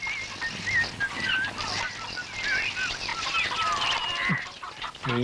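Birds chirping and calling, many short high calls overlapping. In the last second or so a man's voice comes in, rising and falling.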